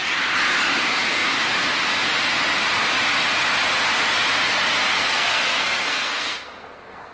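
Steam locomotive releasing steam in a loud, steady hiss that cuts off suddenly about six and a half seconds in.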